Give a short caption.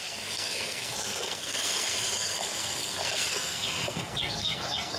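Water pouring in a stream into a kadai of frying masala.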